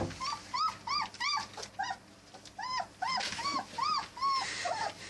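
Three-week-old German Shepherd puppies whimpering: short, high, squeaky whines, a few a second, in two runs.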